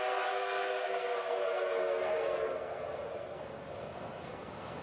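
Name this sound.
steam locomotive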